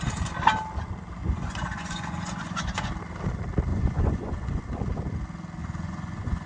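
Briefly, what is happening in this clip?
Yanmar SV08-1B mini excavator's small diesel engine running steadily while the boom, arm and bucket are worked hydraulically, its note rising and falling with the load.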